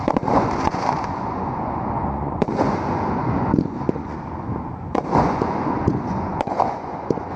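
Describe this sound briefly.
Consumer fireworks firing in quick succession: a near-continuous string of sharp launch thumps, bursts and pops over a steady hiss.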